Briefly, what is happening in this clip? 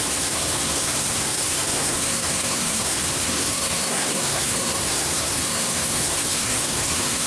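John Deere 4400 combine running steadily while unloading soybeans through its auger into a grain truck: a constant machine drone under a hiss of pouring grain.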